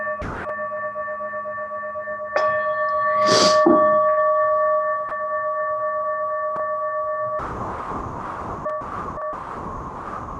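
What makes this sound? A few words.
bell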